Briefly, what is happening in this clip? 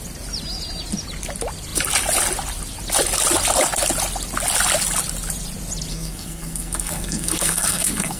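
A hooked fish splashing at the water's surface as it is played on a line, in three bursts of splashing.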